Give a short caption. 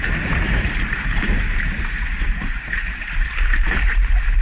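Wind buffeting the microphone over choppy water slapping around a kayak, with a few sharp clicks.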